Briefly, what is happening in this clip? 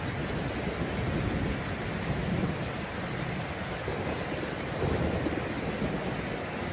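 Steady heavy rain with low rolls of thunder rumbling on and off, swelling several times.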